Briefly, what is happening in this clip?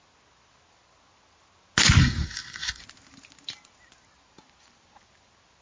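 A 20-gauge slug shot and the mini propane tank it hits bursting into a fireball.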